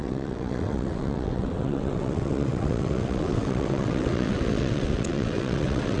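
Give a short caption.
Wind rumbling and buffeting on the microphone over the steady wash of surf breaking below an ocean pier, slowly growing louder.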